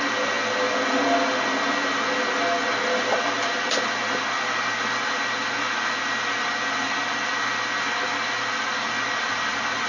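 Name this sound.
background noise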